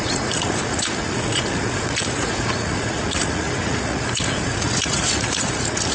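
A person chewing a mouthful of sandwich: faint, sharp little clicks about once a second over a faint low hum.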